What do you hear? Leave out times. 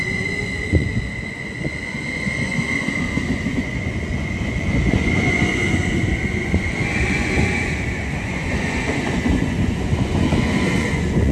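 Caltrain Stadler KISS electric multiple unit accelerating hard away from a station platform. A steady high whine runs with a fainter whine that rises in pitch, over wheel-and-rail rumble that grows louder as the train picks up speed and the cars pass.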